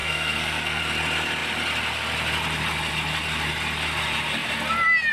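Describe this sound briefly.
Motorcycle engine of a Philippine tricycle running steadily while under way, heard from the sidecar.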